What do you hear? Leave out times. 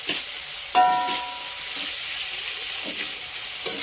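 Shredded cabbage sizzling in oil in a wok while a metal spatula stirs and scrapes it.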